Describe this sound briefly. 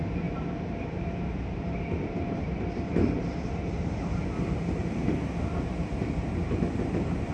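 Toei 10-000 series electric train running along the track, heard from inside the driver's cab.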